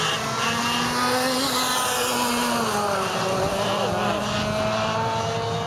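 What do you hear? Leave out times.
Several 100cc two-stroke racing kart engines with expansion pipes running together as the pack circulates.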